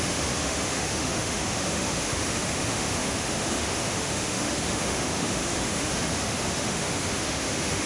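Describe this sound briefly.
Steady rush of a fast-flowing river, an even noise with no breaks.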